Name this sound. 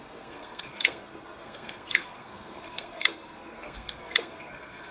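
flip clock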